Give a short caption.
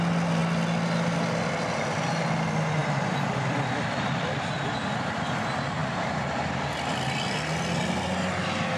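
Diesel engine of an International Harvester Pay Loader 560 wheel loader running under load, its note rising and falling several times as it is throttled up and down.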